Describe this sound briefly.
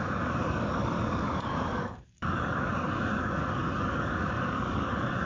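Handheld gas cooking torch burning at full flame with a loud, steady rushing hiss as it sears a steak.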